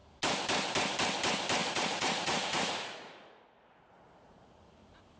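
AR-15 rifle fired semi-automatically in a rapid string of about ten shots, about four a second, the last report trailing off for about a second.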